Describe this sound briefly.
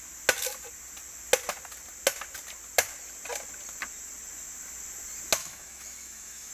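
Machete chopping into green bamboo stems: irregular sharp strikes, about twenty in all, some in quick pairs, with a steady high insect drone behind them.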